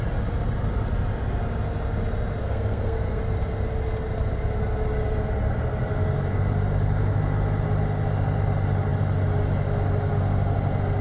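Piper PA-28's piston engine and propeller running at low power, heard from inside the cabin during the landing roll and taxi. It is a steady drone whose low hum gets louder about halfway through.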